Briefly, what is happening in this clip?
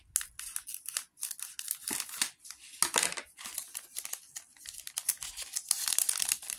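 A LEGO minifigure blind bag being torn open and crinkled by hand, an irregular crackling with many small sharp clicks.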